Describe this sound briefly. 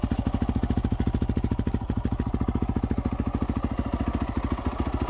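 2010 Yamaha YZ450F's fuel-injected 450 cc single-cylinder four-stroke engine idling steadily. The idle is even, with no revving. The seller calls the engine quiet and takes that as a sign that it is fresh.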